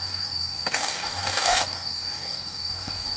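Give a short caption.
Metal shovel scraping and scooping cement mortar in a steel wheelbarrow.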